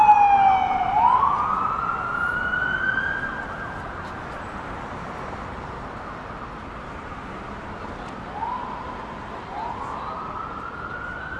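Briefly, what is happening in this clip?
Emergency-vehicle siren wailing in slow rising and falling sweeps.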